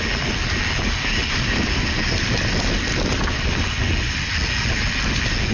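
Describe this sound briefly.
Mountain bike rolling along a dirt forest trail, with tyre rumble and wind buffeting the microphone.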